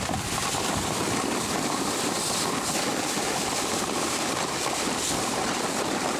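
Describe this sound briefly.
Snowboard edges and base scraping and hissing over hard-packed snow while riding downhill, a steady crackling rush with wind on the microphone.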